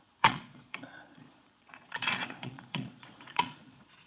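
Hand-handling clicks and taps as small parts are fitted at a motorcycle's front fork yoke: a sharp click about half a second in, a cluster of light rattling taps between about two and three seconds, and another sharp click near the end.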